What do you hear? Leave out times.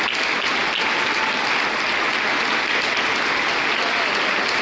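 Large theatre audience applauding steadily, a dense wash of clapping that doesn't let up.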